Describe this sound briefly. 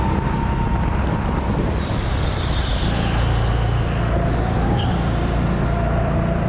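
Go-kart driven hard around an indoor track: a constant rumble of running gear and tyres under a high whine that dips as the kart slows through the corners and climbs again on the straights.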